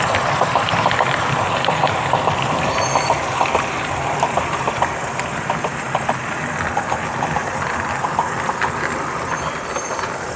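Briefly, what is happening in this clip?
HO scale model train rolling along the track, a steady running noise with frequent light clicks from the wheels over the rails.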